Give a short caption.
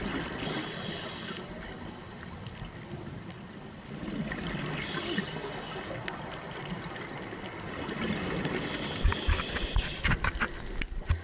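Scuba diver breathing through a regulator underwater.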